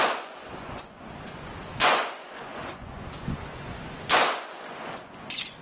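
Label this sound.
pistol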